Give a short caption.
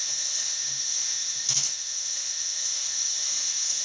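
Lego Technic mechanical loom running: a steady whir from its motor and plastic gears, broken by a few sharp plastic clacks as the mechanism moves the shuttle and beater.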